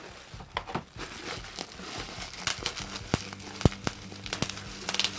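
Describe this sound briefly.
Plastic bubble wrap crinkling and rustling as it is handled and pulled off a boxed set of paints.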